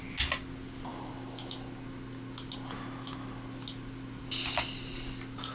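Sparse keystrokes on a computer keyboard, about ten separate clicks, some in quick pairs, over a faint steady low hum.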